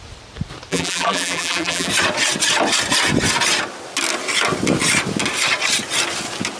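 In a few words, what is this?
grill brush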